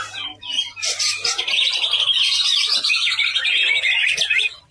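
Caged green leafbird (cucak ijo) singing a fast, continuous run of high, varied notes for about four seconds. It breaks off briefly near the end, then starts again.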